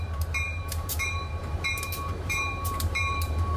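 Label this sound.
freight train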